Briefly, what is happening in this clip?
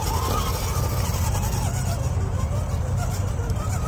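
Axial SCX10 RC crawler's electric motor and geartrain whining, the pitch wavering up and down with the throttle as it crawls slowly.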